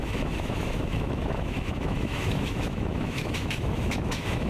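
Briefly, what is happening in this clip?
Steady running noise of a moving passenger train heard from a carriage window, with wind buffeting the microphone.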